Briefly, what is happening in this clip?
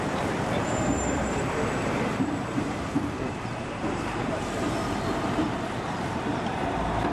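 Busy downtown street traffic: cars, vans and a police pickup driving past close by, engines and tyres running steadily.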